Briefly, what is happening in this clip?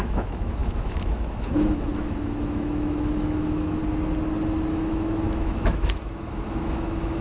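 Lamborghini Huracan LP610-4's V10 heard from inside the cabin while driving.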